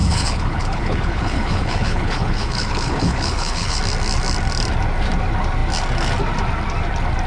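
A 115-horsepower outboard motor running steadily at trolling speed, with water rushing past the hull. Two short dull thumps stand out, one right at the start and one about three seconds in.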